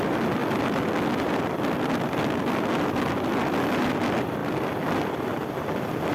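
Wind buffeting the microphone: a loud, steady, rumbling rush of wind noise with no voices over it.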